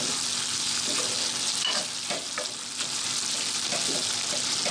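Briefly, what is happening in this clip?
Minced meat sizzling in oil in an aluminium karahi on a raised flame, stirred and scraped with a slotted spoon: the keema being fried dry (bhuna) after releasing its water.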